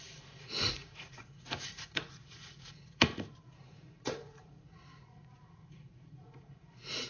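Trading cards and booster packs being handled on a tabletop playmat: a handful of sharp taps and clicks as cards are set down and packs picked up, the loudest about three seconds in, with a short rustle near the end.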